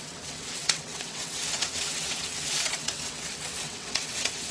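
Craft materials being handled by hand: a soft rustling with a few sharp clicks, over a steady low hum.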